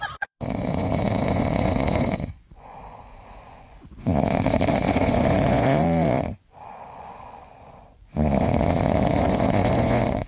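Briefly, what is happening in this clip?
Orange tabby cat snoring loudly in its sleep.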